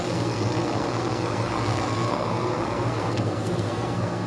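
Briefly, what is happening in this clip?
Small electric motor humming steadily.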